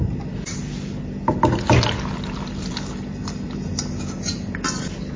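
Boiled penne tipped from a glass bowl into a pot of creamy sauce: two knocks just under two seconds in, then soft scattered sliding and plopping sounds of the pasta landing, over a faint steady hum.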